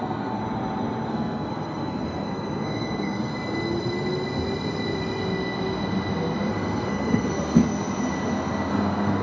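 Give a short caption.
Electric multiple-unit trains at a station platform. A Northern Class 331 unit stands and pulls out.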